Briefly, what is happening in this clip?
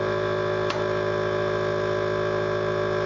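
The electric vacuum pump of an All In One Wine Pump runs with a steady, many-toned hum, pulling vacuum that draws wine up the tubing into the bottles.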